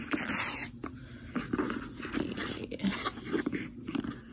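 Ribbon and a paper gift tag being handled on a cardboard box: a short rustling scrape about half a second in, a sharp tap at about a second and a half, then scattered small rustles and taps.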